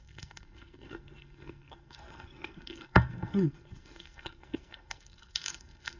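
Close-miked crunching and chewing of cornmeal-breaded fried shrimp: crisp crackles of the coating as it is bitten and chewed, with one loud sharp crunch about three seconds in.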